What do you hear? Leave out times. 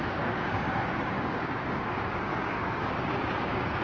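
Heavy rain mixed with hail pouring down on wet pavement and parked cars, a steady dense hiss.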